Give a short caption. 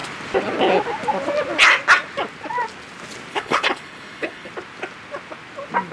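A flock of hens and roosters clucking in short, scattered calls.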